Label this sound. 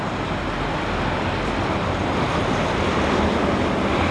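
traffic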